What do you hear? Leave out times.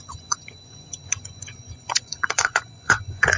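Close-miked chewing and biting: irregular sharp, wet mouth clicks and smacks as a person eats.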